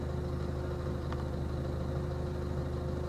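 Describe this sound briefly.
A motor engine idling with a steady, unchanging hum, with a few faint clicks here and there.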